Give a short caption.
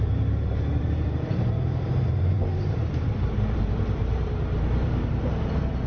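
Cummins ISBe 250 diesel and Voith DIWA 854.5 automatic gearbox of a VDL DB300 bus pulling and accelerating, heard from inside the passenger saloon. The engine and gearbox whine climbs in pitch in stages for most of the time.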